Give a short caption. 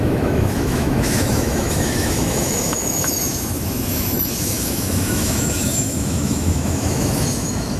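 Double-stack intermodal freight train of articulated well cars rolling past close by at speed: a steady loud rumble and clatter of wheels on the rails, with high-pitched wheel squeals that come and go.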